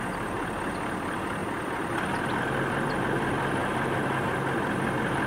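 Pacific National BL-class diesel locomotives approaching a freight train at low speed: a distant steady engine rumble. About one and a half seconds in, a steady higher whine and a low drone join it.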